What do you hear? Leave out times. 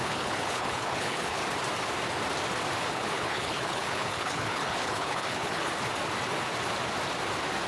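Steady rain falling, an even unbroken hiss with no letup.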